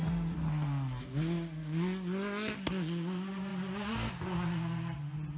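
Rally car engine pulling hard on a gravel stage, its pitch climbing and then dropping sharply at each gear change, several shifts in a row. A single sharp crack about two and a half seconds in.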